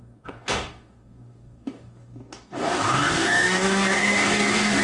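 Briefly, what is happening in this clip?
Arno Planetária stand mixer: a few clicks and one sharp knock as its beater head is lowered into place.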